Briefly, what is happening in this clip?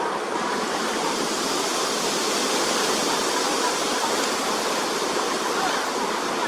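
Steady rush of flowing water in a shallow pond.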